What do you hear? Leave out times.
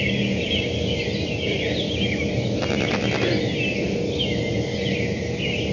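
Steady industrial buzzing and hum from the Casting Solutions foundry.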